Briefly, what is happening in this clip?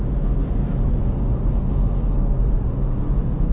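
Steady road noise inside a moving car driving on a snowy road: a continuous low rumble of engine and tyres.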